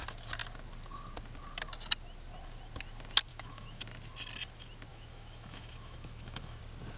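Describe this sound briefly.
Handling noise as wires and plastic parts are handled: scattered sharp clicks and soft rustling over a steady low hum.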